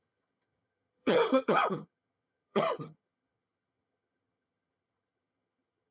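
A man coughing: a quick run of about three loud coughs a little over a second in, then a single cough a second later.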